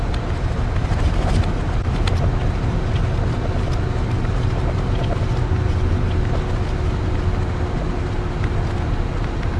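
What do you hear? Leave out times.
Steady low rumble of road and engine noise inside a moving road vehicle at highway speed.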